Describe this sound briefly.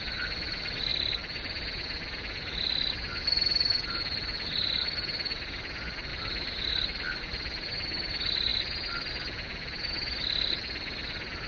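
Night ambience of frogs and crickets.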